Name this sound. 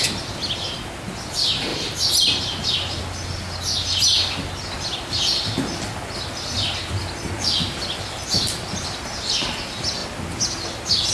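bird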